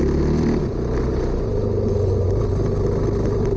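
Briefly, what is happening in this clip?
Enduro dirt bike engine running hard under throttle while riding through snow, its revs rising and falling continuously. The throttle shuts off briefly a few times.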